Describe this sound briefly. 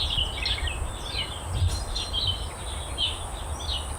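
Many small birds chirping in quick, short notes throughout, over a faint steady high-pitched tone.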